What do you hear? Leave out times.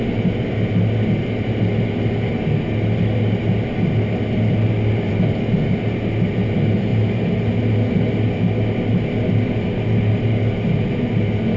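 Large tractor's diesel engine running steadily as it pulls a dirt pan, heard from inside the cab with a strong low drone.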